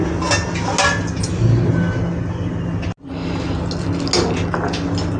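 A metal slotted spoon knocks and scrapes against a pan as it stirs pasta in boiling water, giving a few separate clinks over a low steady background. The sound briefly cuts out just before the middle.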